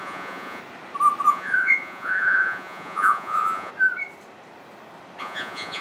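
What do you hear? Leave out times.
Pied butcherbird singing: phrases of short, fluting whistled notes that slide up and down in pitch, with brief pauses between phrases, over a steady background hiss.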